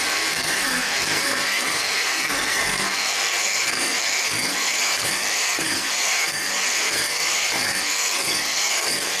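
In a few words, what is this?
angle grinder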